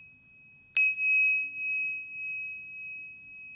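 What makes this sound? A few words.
bell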